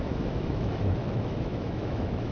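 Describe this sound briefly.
Steady rush of airflow over the onboard camera's microphone on a Raptor RC glider in flight.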